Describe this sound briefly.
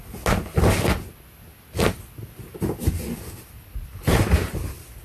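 Cats playing in and around a nylon pop-up cat tunnel: the tunnel fabric rustles.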